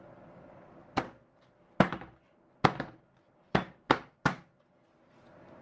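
Metal baking pan filled with brownie batter rapped against the counter: six sharp knocks. The first three come a little under a second apart and the last three come quicker.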